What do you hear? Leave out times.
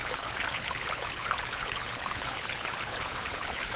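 Small stream trickling over rocks, a steady babble of water.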